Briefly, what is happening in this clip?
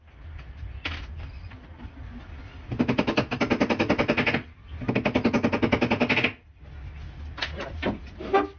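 Power drill-driver driving screws into a wooden support batten in a plywood bed box.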